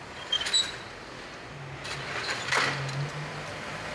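Folding metal lattice security grille being drawn shut across a shop door: a few light metallic clicks and rattles, then one sharp metal clank a little under three seconds in, over a low steady street hum.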